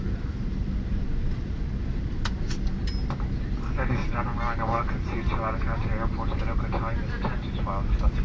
Recording of a landing in Alicante. Ryanair flight from Krakow.
Recorded with Soundman OKM on Zoom H2n.
2 November 2016, 23:57